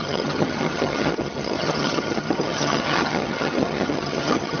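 Steady engine and road noise from inside a moving vehicle, heard as a constant rushing drone.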